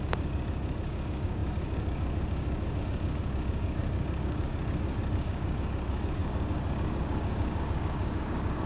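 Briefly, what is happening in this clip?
Steady roadside traffic rumble, with three sharp pops and two short high-pitched beeps.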